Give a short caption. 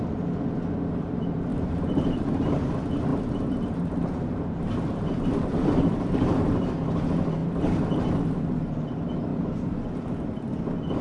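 Mitsubishi Fuso Aero Midi KK-MK27HM medium-size bus heard from inside while driving: steady diesel engine and road noise.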